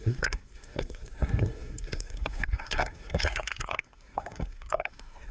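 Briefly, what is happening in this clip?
Water sloshing and gurgling around an underwater camera's waterproof housing as a diver swims, with many sharp knocks and clicks throughout.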